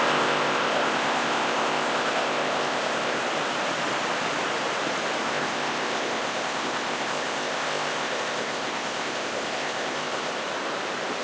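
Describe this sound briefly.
Rocky mountain creek rushing over boulders and small cascades.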